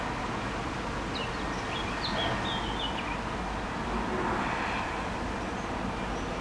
Rte de Belval, Esch-sur-Alzette, Luxemburg - wind, machine sounds
Esch-sur-Alzette, machine sounds from the nearby Acelor Mittal plant premises, fresh wind in trees
(Sony PC D50, Primo EM172)
Canton Esch-sur-Alzette, Lëtzebuerg